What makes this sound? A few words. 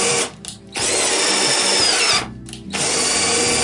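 cordless drill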